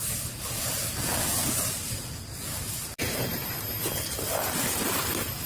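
A large fabric sheet is swished and shaken out over a tent, rustling in swells. About two and a half seconds in it gives way to footsteps and rustling through forest undergrowth, with sharp crackles of twigs and dry leaves.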